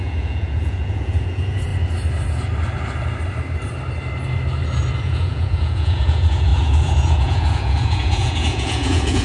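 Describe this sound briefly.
Intermodal freight cars loaded with highway trailers rolling past on steel wheels.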